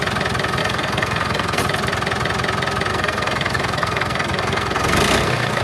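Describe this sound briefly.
David Brown 990 tractor's four-cylinder diesel engine running steadily just after starting, on its freshly rebuilt injector pump.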